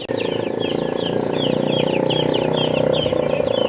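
Young chickens peeping in quick repeated high calls. About a third of a second in they are joined by a louder, low rough buzzing sound that carries on underneath.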